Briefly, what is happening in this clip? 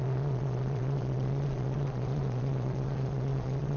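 Small helicopter lifting off, its rotor and engine noise swelling with a rising tone.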